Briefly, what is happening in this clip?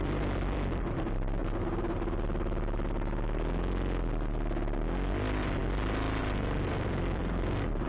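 Several trail motorcycle engines running and revving at close range, very loud and unbroken, the revs rising and falling now and then.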